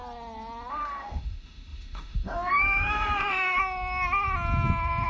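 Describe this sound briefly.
A cat yowling in two long drawn-out calls.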